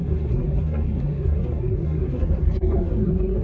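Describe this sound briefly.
A bus's engine and road rumble heard from inside the cabin: a loud, steady low rumble.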